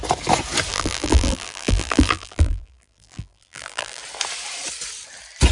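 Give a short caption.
Cardboard packaging being handled.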